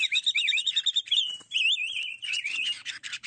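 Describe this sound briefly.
Silver-eared mesia singing.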